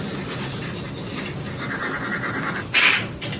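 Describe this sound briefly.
Toothbrushing at a bathroom washbasin: scratchy brushing noises and running tap water.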